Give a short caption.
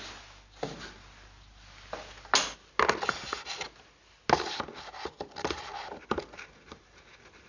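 Hands handling small metal and plastic scooter parts around the carburettor and its fittings: irregular clicks, taps and light rubbing.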